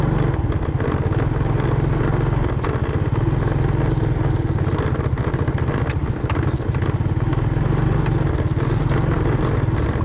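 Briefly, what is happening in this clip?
Motorbike engine running steadily while riding, with road noise.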